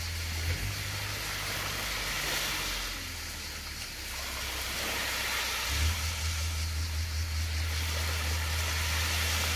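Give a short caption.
A motor vehicle's engine running on the move.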